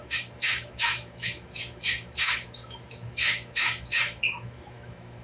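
A spray bottle of hair colour sprayed in a quick run of about a dozen short hissing bursts, two to three a second, onto a part line from a distance. The bursts stop a little over four seconds in.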